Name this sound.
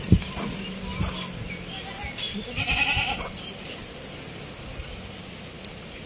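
hand mixing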